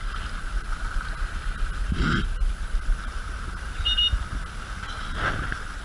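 Wind rumbling on the microphone over open water lapping at a marsh shore, with two brief soft rustles, one about two seconds in and one near the end.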